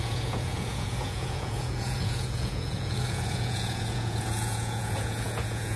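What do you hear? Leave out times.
Express train coaches rolling out of a station at low speed, heard from the coach side.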